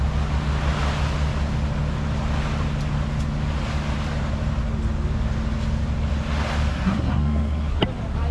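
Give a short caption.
Steady low engine hum and road noise heard from inside a moving road vehicle.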